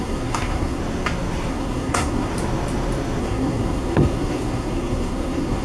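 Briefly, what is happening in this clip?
A small precision screwdriver clicking and scraping at a tight screw in a Samsung Series 9 ultrabook's open case: scattered light ticks.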